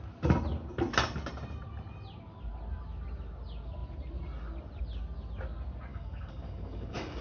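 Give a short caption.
A volleyball being struck and bounced by hand: a dozen or so sharp smacks at irregular intervals, some in quick pairs. Chickens cluck in the background.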